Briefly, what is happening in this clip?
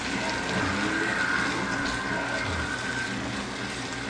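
A spatula stirring raw rice into simmering vegetables and broth in a nonstick frying pan: a steady wet sizzle and scraping.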